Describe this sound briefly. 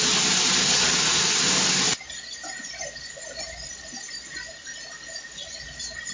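Water gushing steadily from an opened outlet, bleeding down the pressure tank so the pressure switch will start the pump.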